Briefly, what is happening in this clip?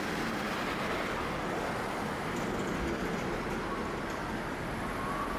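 Steady street traffic noise.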